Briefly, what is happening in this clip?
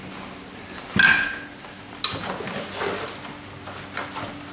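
Hands handling fiber rush cord and the wooden chair frame while tying off the rush under the seat: soft rustling and scraping, broken by a few sharp knocks and clinks.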